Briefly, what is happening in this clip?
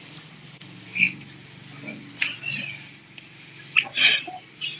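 Young pet otter giving short, high-pitched chirps, about eight of them scattered through, with a few rougher squeaky calls between.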